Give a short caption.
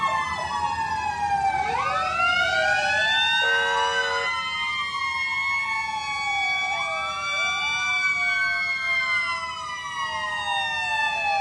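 Fire engine sirens sounding as the trucks pass: a fast yelping warble alternates with long wails that rise and fall.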